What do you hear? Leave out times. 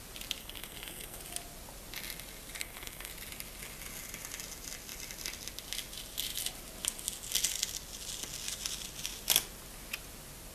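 A small piece of tape being peeled slowly off a paper print: faint crackling and tearing.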